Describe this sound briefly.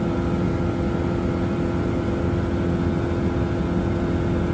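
Light aircraft's engine and propeller heard from inside the cabin in level cruise: a steady drone with a constant hum at several pitches.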